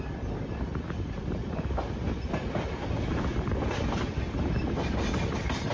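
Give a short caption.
An LHB passenger coach's wheels rolling over the rails, with a steady rumble and irregular sharp clacks as they cross rail joints and junction points.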